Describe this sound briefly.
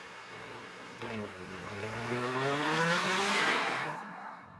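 Audi car engine firing up and settling to an idle.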